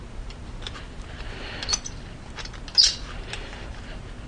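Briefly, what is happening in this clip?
A small hand tool working the edges of an unbaked polymer clay piece, making faint scattered clicks and scrapes against the work surface.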